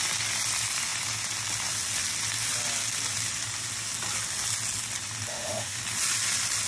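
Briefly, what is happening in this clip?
Chicken gizzards, livers and hearts sizzling steadily in hot cooking oil in a pan.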